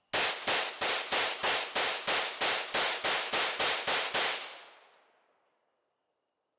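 AR-15 rifle fired rapidly in semi-automatic, about a dozen shots at roughly three a second, the last report echoing and fading away over about a second and a half.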